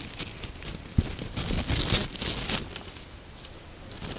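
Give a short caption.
Thin gold leaf being crumpled and crinkled in the fingers close to the microphone: crisp, irregular crackling that comes and goes.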